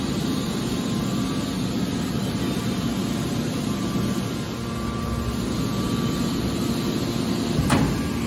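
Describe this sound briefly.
Hydraulic power unit of a scrap-metal car baler shear running steadily as its press cylinders move.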